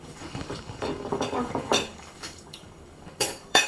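A kitchen knife cutting and scraping through a pomegranate's tough rind on a ceramic plate, then two sharp clinks close together near the end as the knife strikes the plate.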